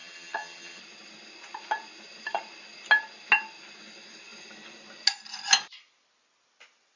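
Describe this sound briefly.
A wooden spatula scrapes rice from a pan onto a ceramic plate, with about a dozen sharp, ringing clinks of utensil and pan against the plate.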